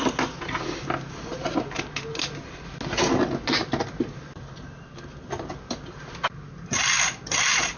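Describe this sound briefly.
Scattered clicks, taps and rattles of hands handling the plastic housing of an electric grater, its wiring and a hot glue gun.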